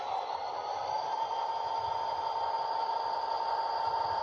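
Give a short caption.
Model diesel locomotive in Southern Pacific 3197 livery running along its track: a steady rolling hiss of small wheels on the rails, with a steady high whine that grows louder as the locomotive nears.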